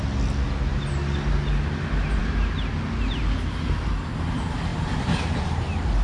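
Steady low rumble of road traffic, with faint short high chirps over it.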